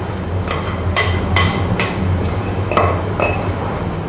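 A spoon clinking and knocking against a metal kadhai as the chickpeas are pushed in, about seven sharp strikes with a brief metallic ring. A steady low hum runs underneath.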